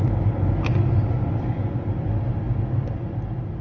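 A steady low mechanical hum with a few faint clicks.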